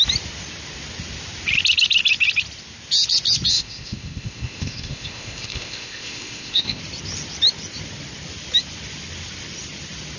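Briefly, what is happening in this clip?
Flamboyan songbird singing in short bursts of fast, repeated high notes, about five bursts, with single sharp chirps scattered between them.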